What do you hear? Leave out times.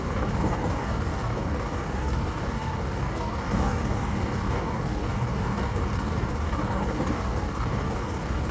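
A vehicle engine idling steadily, a low, even rumble that does not rev or change.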